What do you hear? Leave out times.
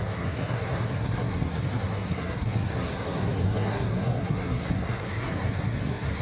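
Sea waves breaking and washing up a sandy beach, a steady surf, with wind buffeting the microphone in a low rumble.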